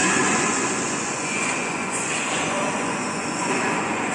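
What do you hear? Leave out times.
Compressed air hissing on an LPG cylinder airtightness testing machine, over the noise of the production line.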